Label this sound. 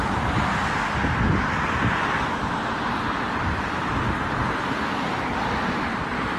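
wind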